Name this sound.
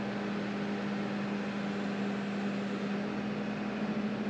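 engine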